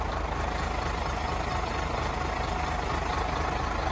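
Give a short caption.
Truck's diesel engine idling steadily, heard close up beside the loader crane.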